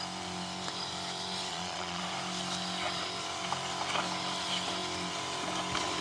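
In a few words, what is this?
sprayer pump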